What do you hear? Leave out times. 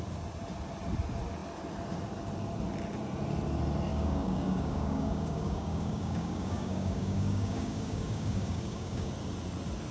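Steady low rumble of outdoor background noise, with a faint hum in it and no clear events.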